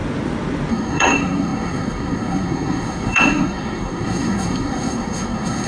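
Two sharp clinks of kitchen dishware about two seconds apart, each with a short bright ring, over a steady low hum.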